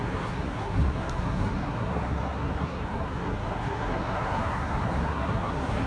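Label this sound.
traffic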